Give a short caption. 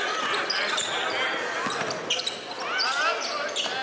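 Live basketball gym sound: many overlapping voices of the crowd and players echoing in a large hall, with a basketball bouncing on the hardwood floor from time to time.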